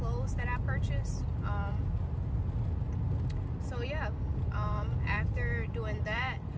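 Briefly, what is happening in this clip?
A woman talking over the steady low rumble of road and engine noise inside a moving car.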